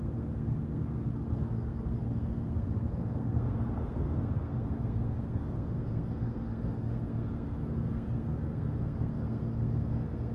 대한민국 서울특별시 서초구 방배5주택재건축지역 - Bangbae 5th Deconstruction Zone, AC Outdoor Unit
Bangbae 5th Deconstruction Zone, AC Outdoor Unit
방배5주택재건축지역 에어컨 실외기